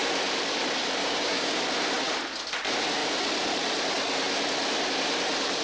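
Automatic gun firing one long, continuous burst, with a brief dip about two and a half seconds in.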